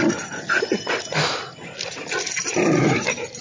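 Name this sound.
dog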